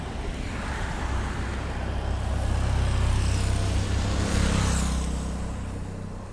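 A motor vehicle passing along the road close by: engine hum and tyre noise swell over a few seconds, peak about four and a half seconds in, then fade away.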